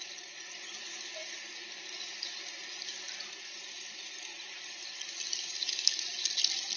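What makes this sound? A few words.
rustling petals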